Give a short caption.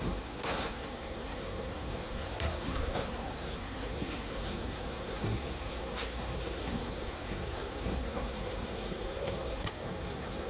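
Wet/dry shop vacuum running steadily.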